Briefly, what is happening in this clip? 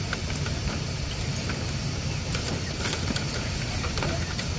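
Split bamboo strips clicking and rattling against each other at irregular moments as a bamboo cage is woven by hand, over a steady low background rumble.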